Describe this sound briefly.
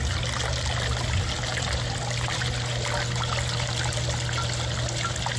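Water trickling and splashing over a two-piece stamped cement rock fountain.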